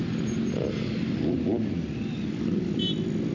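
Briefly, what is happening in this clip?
Motorcycle engines running as a group of bikes rides slowly along.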